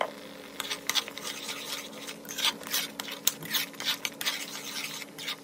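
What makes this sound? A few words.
boiling curry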